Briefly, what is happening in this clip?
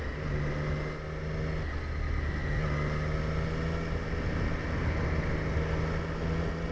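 The Triumph Street Triple RS's 765 cc three-cylinder engine running steadily on the move in third gear, its pitch shifting a little up and down.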